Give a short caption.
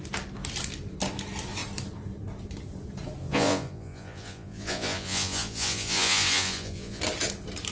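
Packaging being handled while a new toilet fill valve is unpacked: crinkling and rustling of a plastic parts bag and paper, with scattered clicks and knocks of plastic parts.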